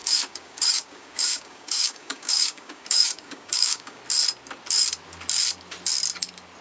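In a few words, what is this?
ratchet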